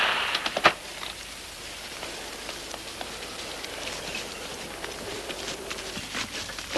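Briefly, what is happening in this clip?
Film battle-scene machine-gun fire.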